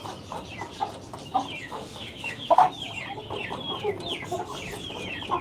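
Caged Aseel chickens clucking while feeding, with a steady run of short, high, falling chirps throughout and a louder note near the middle.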